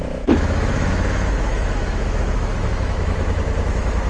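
Honda Africa Twin 1100's parallel-twin engine running at low speed as the motorcycle rolls slowly, a steady, evenly pulsing low rumble with road and wind noise. The sound changes abruptly about half a second in.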